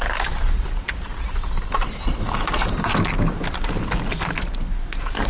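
A steady, high-pitched drone of insects, with scattered small clicks and knocks from tackle being handled in a boat.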